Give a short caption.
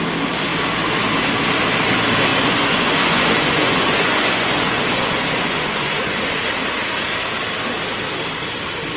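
Passenger train rolling past close by.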